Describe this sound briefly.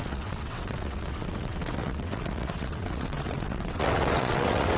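Heavy rain falling in a severe thunderstorm, with thunder.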